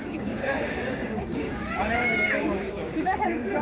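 People chattering, several voices talking at once, with a higher-pitched voice standing out about two seconds in.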